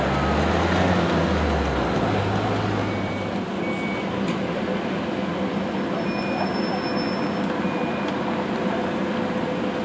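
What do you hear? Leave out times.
A trolleybus's electric hum at a steady pitch over city street traffic.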